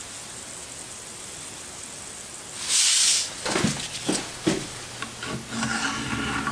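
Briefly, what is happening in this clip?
A plastic spatula stirring sodium hydroxide into water in a stainless steel pitcher, mixing a lye solution.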